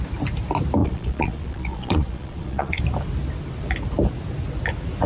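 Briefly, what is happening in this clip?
Two people gulping and swallowing water from glass mugs, close to the microphone: soft, irregular swallow and mouth clicks.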